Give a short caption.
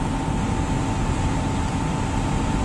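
Passenger saloon of a Class 175 diesel multiple unit under way: a steady drone of the underfloor diesel engines and transmission with the rumble of wheels on the track and a couple of steady whining tones.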